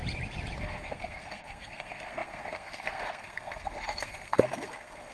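A hooked bass splashing and thrashing at the surface beside a kayak, over low rumbling water and handling noise. It ends with a couple of short sharp sounds and a brief pitched squawk about four and a half seconds in.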